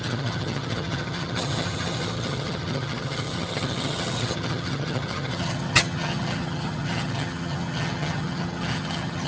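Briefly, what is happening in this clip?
Metal lathe running with a steady hum while drilling and turning a white PTFE (Teflon) workpiece.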